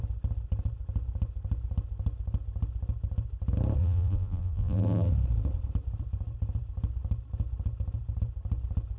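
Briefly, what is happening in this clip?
1968 Triumph T100C's 500cc parallel-twin engine running just after a cold start.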